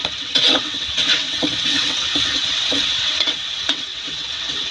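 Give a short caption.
Cubed potatoes sizzling steadily as they fry in a wide steel wok, with a metal spatula scraping and tossing them against the pan in quick repeated strokes.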